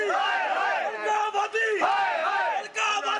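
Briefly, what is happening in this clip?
A crowd of men shouting protest slogans together, loud raised voices overlapping, the shouts repeated again and again.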